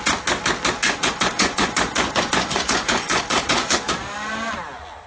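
Nerf HyperFire motorized flywheel dart blaster firing full-auto, about five or six darts a second, until its 25-dart drum is empty about three and a half seconds in. Its motors then whine down, and a few light knocks follow near the end.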